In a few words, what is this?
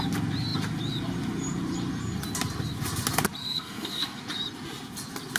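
pigeon wings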